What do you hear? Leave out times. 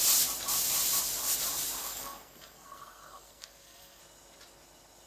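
Plastic bag crinkling as it is opened and filled with cottage cheese, with a spoon scraping in a plastic bucket, in several short bursts separated by quiet.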